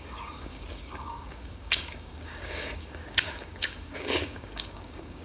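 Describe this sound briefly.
Close-miked chewing of a mouthful of rice and chicken curry, with many sharp wet clicks from the mouth spread irregularly throughout.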